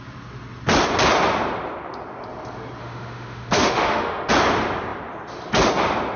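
Handgun shots on an indoor range: five shots at uneven spacing, a quick pair about half a second in, then three single shots, each followed by a ringing echo off the range walls.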